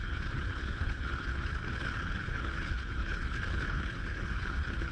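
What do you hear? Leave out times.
Polaris RZR 1000 side-by-side under way, its engine running with a heavy low rumble and a steady high drone.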